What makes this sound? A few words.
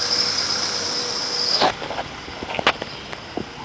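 insects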